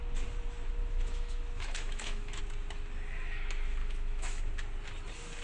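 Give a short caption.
Cabin noise inside a moving double-decker bus: a low engine rumble with frequent rattles and knocks from the bodywork and windows, and a thin steady whine that steps down in pitch a couple of times.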